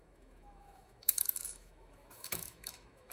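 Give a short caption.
Handling of a plastic toy BB sniper rifle.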